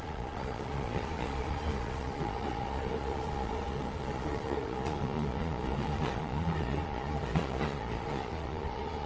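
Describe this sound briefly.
Commuter train running, heard from inside the passenger car.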